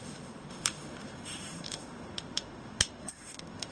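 Small metal clicks and a faint scrape as the coin-slotted battery cover of a Nikon F Photomic FTN finder is turned with an aluminium coin and taken off. A few scattered clicks, the sharpest about three seconds in.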